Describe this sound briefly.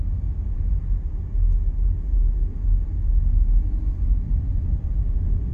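Volkswagen Golf Mk7 pulling away in slow traffic, heard from inside the cabin.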